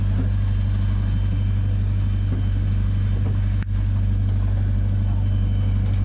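Engine aboard a fishing boat running steadily, a loud low hum that does not change, with a couple of faint clicks about a third of a second and three and a half seconds in.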